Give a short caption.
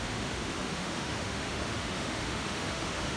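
Steady rushing of a tall waterfall pouring down a rock cliff into a pool, an even noise that does not change.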